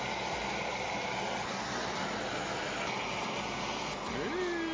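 A portable gas camping stove burning steadily under a pot, a loud, even rushing noise.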